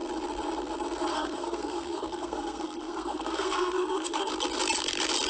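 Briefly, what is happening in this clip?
Car driving, heard through a dash camera: steady road and cabin noise, thin in the bass.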